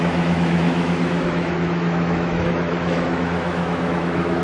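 Electric box fan running steadily to dry out a flooded basement floor: an even whirring drone with a steady low hum under it.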